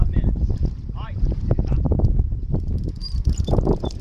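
Wind buffeting the microphone on a boat at sea, a steady low rumble with scattered knocks, and a voice heard indistinctly at moments.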